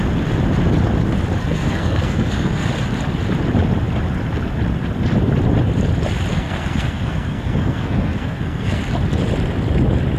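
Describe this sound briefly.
Wind buffeting the microphone, a rough low rumble that rises and falls, with water splashing against the hull of a small boat.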